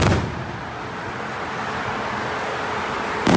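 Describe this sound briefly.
Aerial firework shells bursting.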